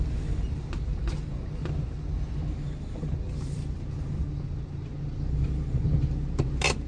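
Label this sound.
car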